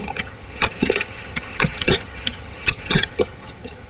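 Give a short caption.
Short-handled metal digging tool chopping into hard, dry soil.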